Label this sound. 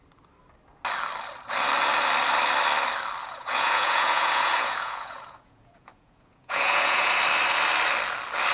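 power ratchet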